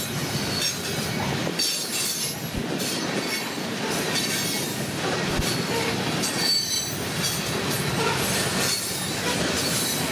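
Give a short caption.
Covered hopper cars of a freight train rolling past: a steady rumble and clatter of steel wheels on rail, with short high wheel squeals.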